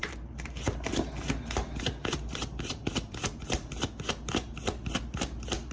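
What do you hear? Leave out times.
A tarot deck being shuffled by hand.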